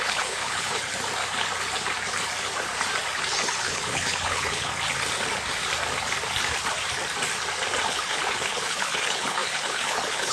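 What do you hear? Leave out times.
Small mountain stream running, a steady even rush and trickle of water.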